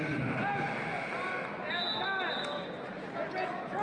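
Indistinct crowd chatter from many voices in a gym, with a short, high, steady tone about two seconds in.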